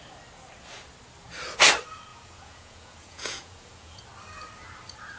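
Two short bursts of breath noise from a person: a loud, sharp one about one and a half seconds in, and a weaker, shorter one about a second and a half later.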